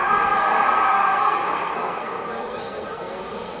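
Basketball arena horn ending a timeout: a steady buzzing tone, loudest at the start, that slowly fades away.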